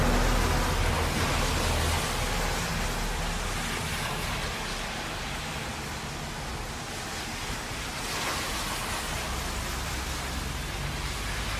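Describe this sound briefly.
Heavy rain with traffic on a wet road: a steady hiss of rain and tyre spray.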